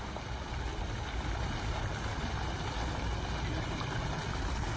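Fountain jets splashing into a stone basin: a steady, even rush of falling water.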